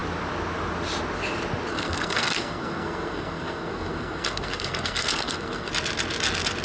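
Dry cat kibble rattling and clicking in a plastic tub as it is handled, in two spells of quick rattles, the sharpest about two and a half seconds in.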